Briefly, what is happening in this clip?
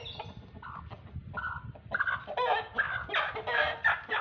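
Bangkok game chickens clucking and calling. A run of quick, even clucks comes first.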